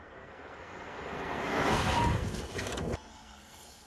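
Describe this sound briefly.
New Land Rover Defender towing an off-road caravan drives toward and over a microphone at ground level on sand and gravel. The engine and tyre noise builds steadily to a loud rush as the vehicle passes overhead.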